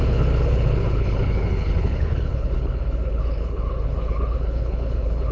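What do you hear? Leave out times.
Harley-Davidson V-twin motorcycle engine running loud on the move, its pitch rising and falling as it pulls away and accelerates.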